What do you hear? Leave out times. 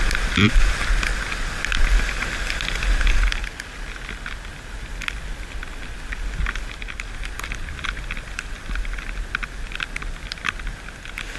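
Whitewater rushing and splashing around a kayak as it runs a rapid, with paddle strokes in the water.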